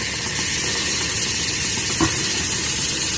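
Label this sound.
water tap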